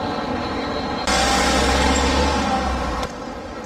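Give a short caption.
City street traffic, with vehicles such as buses running past.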